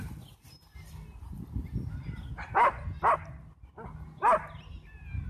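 A dog barks three times: two short sharp barks half a second apart, then a third about a second later, over a low steady rumble.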